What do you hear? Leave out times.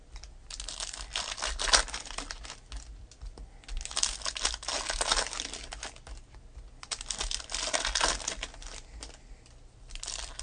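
Foil baseball card pack wrappers crinkling and tearing open by hand.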